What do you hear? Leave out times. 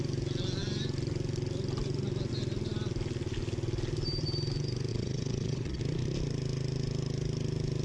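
Small motorcycle engine running steadily at low road speed close by, an even low drone that does not change.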